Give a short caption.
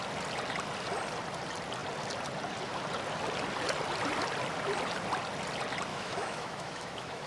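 Rushing water of a stream cascade.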